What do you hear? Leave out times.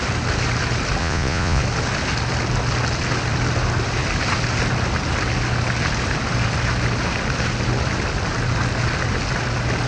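Steady outdoor background hiss with a constant low hum.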